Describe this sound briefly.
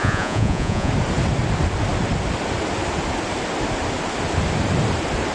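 Steady rush of a fast mountain river flowing over boulders, an even roar of water noise with three brief dropouts.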